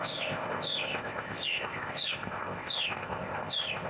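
A chick peeping over and over, about two short falling peeps a second.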